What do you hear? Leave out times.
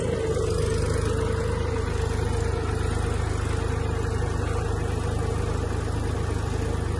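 Massey Ferguson 245 tractor's three-cylinder diesel engine running steadily under load while pulling a seed drill, heard close up from the driver's seat; the engine note rises slightly a couple of times.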